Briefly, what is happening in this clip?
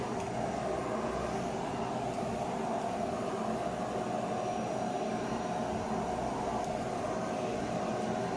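Canister vacuum cleaner running steadily with a constant hum, its floor nozzle cleaning a corrugated-cardboard cat scratcher bed.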